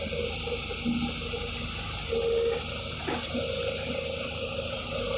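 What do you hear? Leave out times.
Volvo EC140B amphibious excavator running with a steady engine hum, while water splashes and pours as its bucket dumps muck and dips back into the river.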